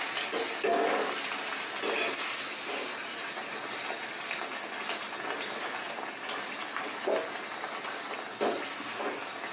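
Hot oil sizzling steadily as a pathir pheni deep-fries in a small iron kadai, with a few short clinks of a perforated steel ladle against the pan as it bastes the pastry.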